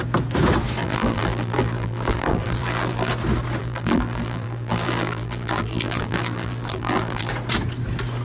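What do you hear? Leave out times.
Plastic bag rustling and cardboard boxes being shifted and set down on a desk, with several sharp knocks.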